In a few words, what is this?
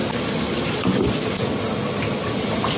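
shower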